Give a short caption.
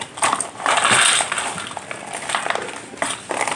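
Plastic bags of popcorn crinkling as they are handled and opened, with popcorn pattering onto a steel plate as it is poured out, in two noisy stretches with small clicks between.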